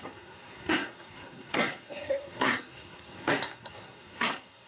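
Blacksmith's hand hammer striking steel to cut it, six even blows a little under a second apart, each with a short metallic ring.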